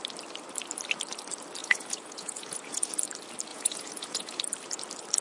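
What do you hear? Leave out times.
Light rain pattering: a steady crackle of many small drops.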